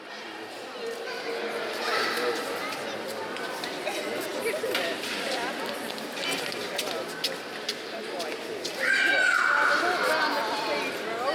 The interior of Rochester Cathedral during the exhibition of the Museum of the Moon, which involves an enormous scale-model of the Moon suspended in the middle of the space. Recorded in ambisonic B Format on a Twirling 720 Lite mic and Samsung S9 android smartphone
South East, England, United Kingdom